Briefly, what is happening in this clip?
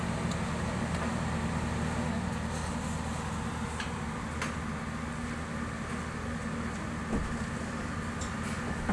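Hoshizaki commercial ice maker running with a steady low mechanical hum, working again after repair.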